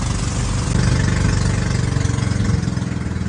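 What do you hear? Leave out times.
An engine running steadily with a low hum.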